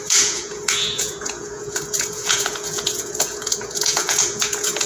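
Small sazón seasoning packet being torn open and its powder shaken out: a run of irregular, sharp crinkling clicks from the packet and fingers, over a faint steady hum.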